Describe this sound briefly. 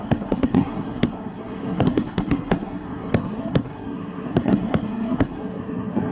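Aerial firework shells bursting in a dense, continuous barrage: many sharp bangs and cracks in quick succession over a steady rumble.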